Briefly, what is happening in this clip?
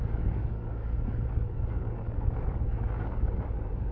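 Motorcycle engine running steadily at an even pace, mixed with wind and road rumble, heard from a camera mounted on the bike.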